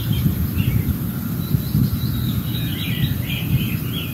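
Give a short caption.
Breeze buffeting the microphone in a low, uneven rumble.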